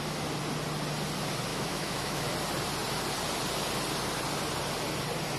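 Cooling tower running: a loud, steady rush of water falling through the fill behind the air-inlet louvers, with a steady low hum underneath.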